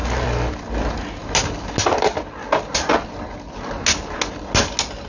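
A Beyblade spinning top circling in a clear plastic stadium, giving a series of irregular sharp clicks and rattles as it knocks against the plastic.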